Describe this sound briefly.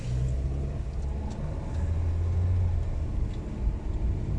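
Moving car's engine and road rumble heard from inside the cabin, a low steady drone.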